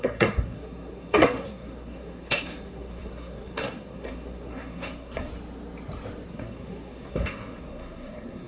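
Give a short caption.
Serving spoon clinking and scraping against a plate and a rice cooker's pot as rice is dished up: a scattering of short clinks and knocks.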